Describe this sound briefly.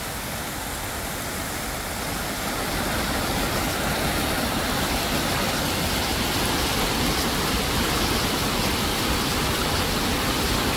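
Waterfall and rapids: a steady rushing roar of white water pouring over rock ledges.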